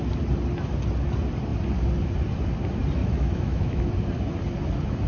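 Wet city street ambience: steady traffic noise and rain hiss with a low rumble, and a faint steady hum throughout.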